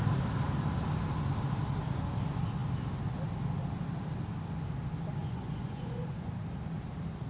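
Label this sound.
traffic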